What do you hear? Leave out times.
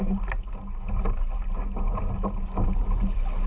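Wind buffeting an open microphone and water rushing against the hull of a Musto Skiff sailing dinghy under way, with scattered knocks and clicks from the boat.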